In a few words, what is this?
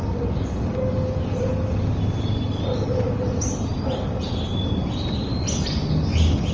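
songbird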